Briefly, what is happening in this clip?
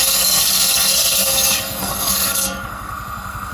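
Belt-driven circular saw biting through a log, a loud hissing whine with several high ringing tones as the blade cuts.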